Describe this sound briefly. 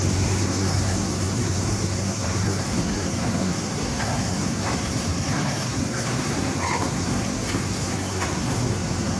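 Steady outdoor background noise: a constant high-pitched hiss over a low hum, with a few faint short chirps now and then.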